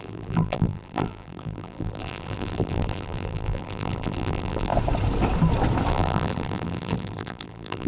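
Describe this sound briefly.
Tracker EV electric UTV turning around on a dirt trail.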